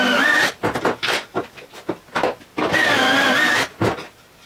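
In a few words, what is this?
cordless drill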